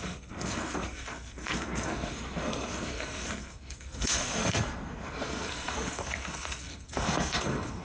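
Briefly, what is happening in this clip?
Hands squeezing and crumbling thick, powdery gym chalk: a continuous soft crunching and sifting of chalk chunks and powder, broken by four sharper crunches.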